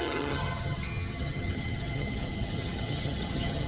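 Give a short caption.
Norfolk Southern diesel locomotive's air horn blowing for a road crossing: two short blasts.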